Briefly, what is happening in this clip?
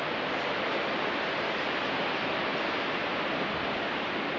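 Steady wind rushing over the microphone, a loud even roar with a flickering low rumble.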